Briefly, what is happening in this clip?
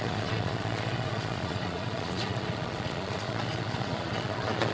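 Steady low hum of an idling engine under street background noise.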